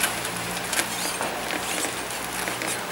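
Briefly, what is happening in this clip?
Irregular light clicks and rattles of a manual wheelchair rolling over a concrete-tile pavement as it crosses the joints.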